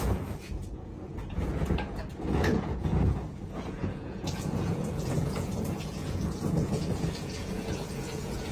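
A few knocks and plastic rubs as an inflatable pool is handled against a tiled wall. About halfway in, a wall tap is opened and a steady stream of water starts running into the pool.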